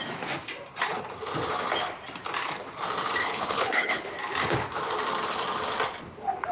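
Red plastic rotary telephone being dialled: the finger wheel is wound round and runs back with a rapid train of clicks, several digits one after another.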